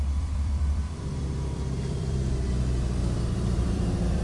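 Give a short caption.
A heavy road vehicle's engine passing by.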